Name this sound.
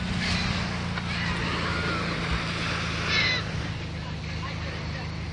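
engine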